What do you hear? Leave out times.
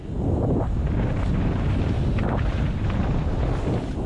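Wind rushing over a helmet-mounted camera microphone as a mountain bike descends a dirt trail, mixed with the tyres rolling over loose dirt and stones and the bike rattling.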